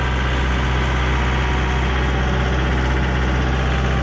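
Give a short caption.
Compact loader tractor's engine running steadily as the tractor drives along.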